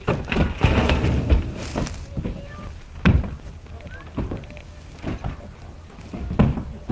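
Hand demolition of an old brick-and-timber house wall: two sharp knocks about three seconds apart among smaller knocks and the clatter of broken plaster and rubble.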